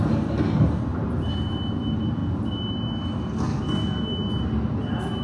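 Light-rail train's door-closing warning, a steady high beep repeating about once every second and a quarter, over the low rumble of the train standing at the platform. A single knock about half a second in.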